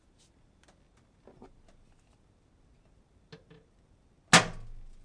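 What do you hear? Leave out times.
Small clicks and taps of tools and fittings being handled while plugs and push-fittings are tightened into a differential breather block.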